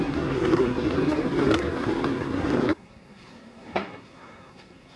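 A loud, steady rumbling noise that cuts off abruptly about three seconds in, leaving a quiet room where a soft knock is heard about a second later.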